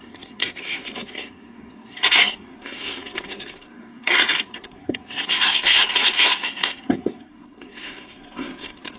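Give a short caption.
Small pieces of computer scrap (circuit-board fragments, gold-plated fingers and pins) clinking and rattling as they are dropped and shuffled into a beaker, in irregular bursts of sharp clicks.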